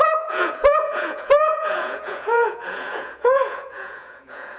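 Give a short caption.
A young man laughing hard and uncontrollably, in high-pitched cackling bursts with sharp gasping breaths between them.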